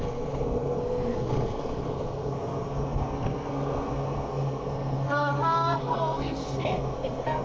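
Golf cart driving along: a steady low hum with the rumble of the ride over the ground. A person's voice sounds briefly about five seconds in and again near the end.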